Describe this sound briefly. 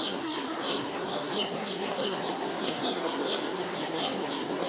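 Small birds chirping rapidly and without pause over a steady hum of distant city noise.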